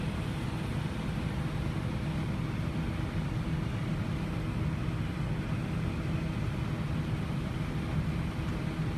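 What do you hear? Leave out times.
Heavy farm machinery engine running steadily under load.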